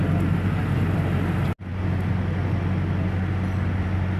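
Steady outdoor street noise with a low rumble of traffic, cut off for an instant just under two seconds in, then going on as before.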